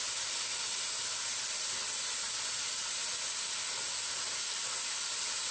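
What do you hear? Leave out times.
Plasma cutter hissing steadily as its arc and air jet cut through the steel deck of a brush hog rotary mower.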